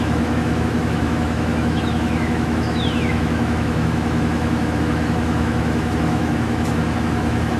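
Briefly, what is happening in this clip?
A motor runs with a steady low hum. Over it come a few short, falling whistled bird calls.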